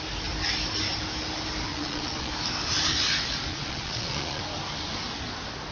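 Steady outdoor hiss with a faint, steady low hum underneath. The hiss swells briefly about half a second in and again, more strongly, around two and a half seconds in.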